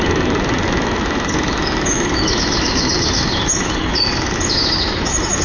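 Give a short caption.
Forest ambience.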